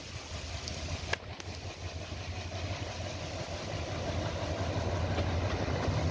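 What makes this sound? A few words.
diesel locomotive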